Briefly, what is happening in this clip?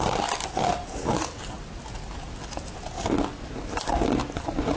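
Packed crushed ice ("igloo ice") being bitten and chewed.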